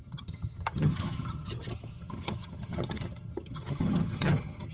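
A person walking across a room and rummaging through papers on a desk: a run of light clicks and rustles with a few heavier thumps, over a steady low hum.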